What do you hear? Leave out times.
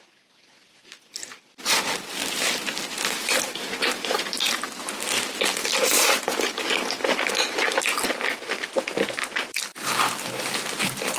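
Close-miked biting and chewing of a soft, sugar-dusted, cream-filled donut.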